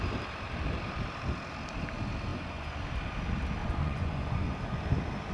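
de Havilland Canada DHC-6 Twin Otter's twin Pratt & Whitney PT6A turboprops running at taxi power: a steady high turbine whine over a low rumble.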